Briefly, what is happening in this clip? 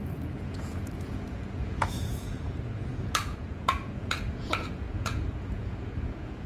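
Large plastic toy building blocks clicking and knocking together as a toddler presses and stacks them.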